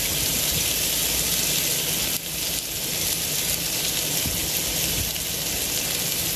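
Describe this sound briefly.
Chicken thighs and barbecue sauce sizzling steadily on a hot Blackstone flat-top griddle, with a steady low rumble underneath.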